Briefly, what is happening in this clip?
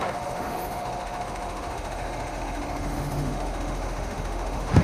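Side-loader garbage truck running while its automated arm lifts and empties a wheelie bin. Several sharp clunks from the arm and bin.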